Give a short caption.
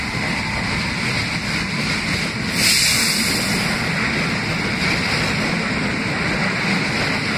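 New York City subway N train arriving along the platform.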